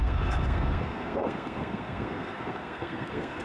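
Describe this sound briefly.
Boeing KC-135 tanker's four turbofan engines at takeoff power as it accelerates away down the runway.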